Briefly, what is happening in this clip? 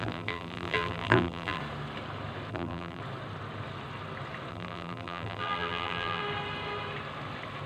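Chicken, vegetables and chicken stock simmering and sizzling in an aluminium pot on a gas burner: a steady bubbling hiss.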